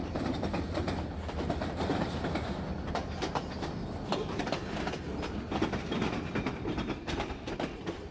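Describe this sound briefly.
Diesel freight train rolling past close by, its wheels clicking and knocking over the rail joints under a steady low engine rumble.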